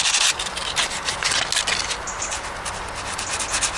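Sandpaper rubbed by hand over a hardened Milliput epoxy putty patch on a cast iron hopper, giving it a light sand. It opens with a quick run of rapid scratchy back-and-forth strokes in the first half second, then settles into softer, slower rubbing.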